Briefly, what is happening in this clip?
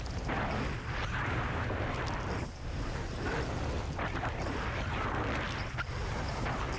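Heavy wind buffeting a skier's point-of-view camera microphone during a fast downhill run, a constant low rumble.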